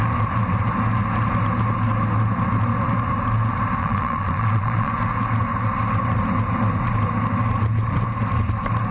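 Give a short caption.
Steady wind rumble and road noise on a bicycle-mounted action camera moving at racing speed, with a few brief clicks scattered through.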